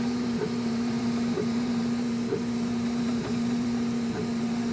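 CTC dual-extruder 3D printer running an ABS print at a 40 mm/s feed rate. It makes a steady hum, broken by a short blip about once a second.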